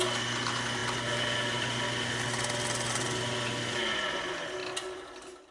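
Drill press motor running with a steady hum and whine that starts suddenly. About three and a half seconds in it is switched off, and the pitch falls as it spins down, fading out by the end.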